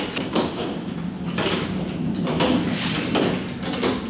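Plastic bottles, syringes and tubing being handled on a tabletop: a scatter of short knocks, clicks and rustles.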